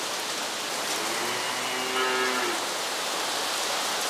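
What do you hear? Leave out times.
Steady rain falling on leaves and wet ground.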